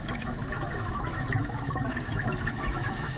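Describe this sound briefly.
Scuba regulator breathing heard from inside a GoPro's waterproof housing underwater.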